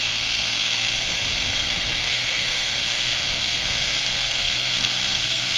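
Thunder Tiger 30 nitro RC helicopter's glow engine running steadily with the rotor turning, a high-pitched whine that holds an even pitch throughout.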